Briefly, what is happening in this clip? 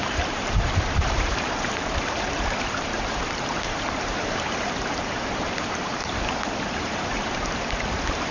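Steady rushing of a shallow river flowing over riffles and stones.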